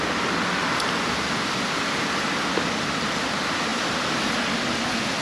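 Steady road traffic noise from a busy street, heard while cycling alongside it.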